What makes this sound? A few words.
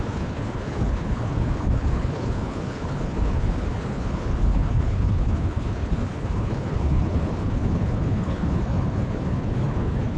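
ocean surf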